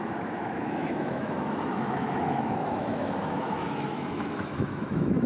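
Steady vehicle rumble, getting rougher and a little louder near the end.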